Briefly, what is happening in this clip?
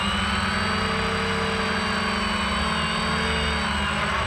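DJI Phantom 1 quadcopter's electric motors and propellers buzzing loudly in flight, heard close up from the camera on board. Several whining pitches dip and rise together as the drone manoeuvres.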